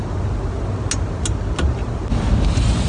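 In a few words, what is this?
hammer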